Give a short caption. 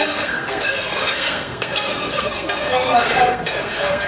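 Hot oil sizzling in a large frying pan of fried siopao (toasted steamed buns), while a long-handled metal spatula scrapes and stirs against the pan, with scattered clinks.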